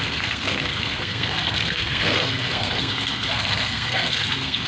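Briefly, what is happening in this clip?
Instant fried noodles sizzling in a steel wok over a low gas flame: a steady sizzle with faint scattered crackles.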